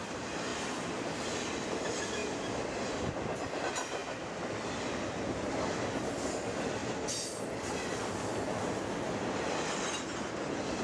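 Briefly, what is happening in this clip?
Intermodal freight cars rolling past close by: a steady, loud rumble and clatter of steel wheels on rail, with clickety-clack over the rail joints.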